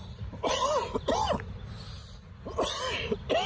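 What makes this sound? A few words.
cough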